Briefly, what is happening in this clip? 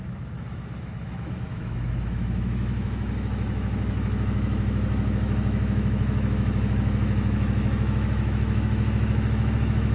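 OBS Ford service truck's engine.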